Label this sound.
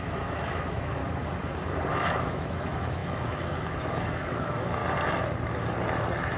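engine noise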